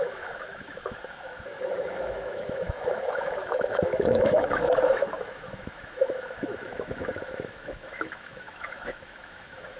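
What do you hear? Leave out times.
Muffled water sloshing and gurgling, heard through a cheap action camera's own microphone, irregular and swelling louder several times.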